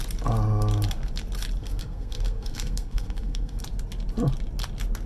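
Small plastic parts bag being torn open and worked by hand: an uneven run of crisp crinkles and small clicks.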